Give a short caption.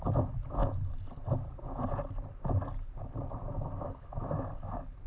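Wind buffeting the microphone in a steady low rumble, mixed with water lapping and splashing against a stand-up paddleboard on a light chop.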